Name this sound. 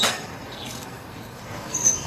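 ambience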